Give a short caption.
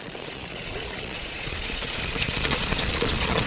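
Wind buffeting the action camera's microphone with the rumble of mountain bike tyres rolling downhill over grass.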